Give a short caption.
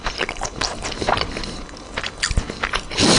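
Sushi being chewed close to a microphone: a continuous run of fine, wet clicking mouth sounds.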